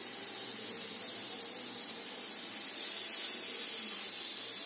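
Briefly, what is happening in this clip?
Marinated paneer tikka skewers sizzling on a hot, oiled flat iron tawa as they are laid down.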